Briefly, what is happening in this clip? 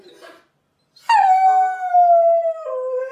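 A Bernese Mountain Dog howling.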